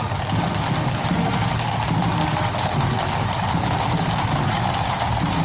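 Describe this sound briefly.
Hooves of a column of Garde républicaine cavalry horses clip-clopping on the cobblestone paving, a dense run of overlapping hoofbeats.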